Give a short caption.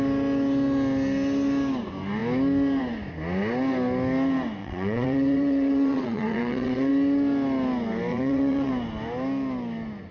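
Snowmobile engine under load in deep powder.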